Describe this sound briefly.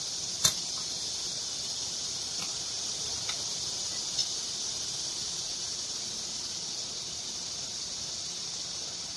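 Small metal engine parts of a Honda GX35 four-stroke trimmer engine being handled during assembly.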